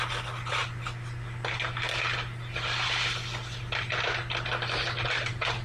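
Paper packet of dry onion soup mix being torn open and emptied into a pan: faint papery rustling and crinkling with small ticks, and a soft hiss about three seconds in as the dry mix is shaken out.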